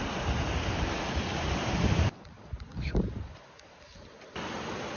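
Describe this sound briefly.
Steady outdoor rushing noise of wind on the microphone and fast-running mountain stream water, changing abruptly several times as the clips cut.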